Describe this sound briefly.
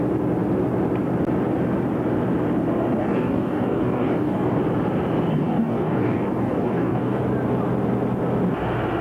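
Ship's diesel engine running with a steady drone and a low hum.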